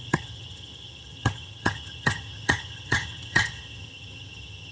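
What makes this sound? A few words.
wood chopping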